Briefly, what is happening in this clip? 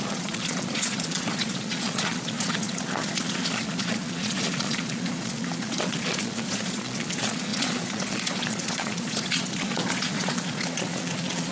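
A litter of German shepherd puppies eating together: faint, scattered wet smacking and lapping clicks, over a steady low hum.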